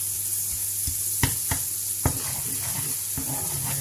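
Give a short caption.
Butter sizzling as it melts into hot caramel in a frying pan, stirred with a metal spoon that knocks sharply against the pan a few times.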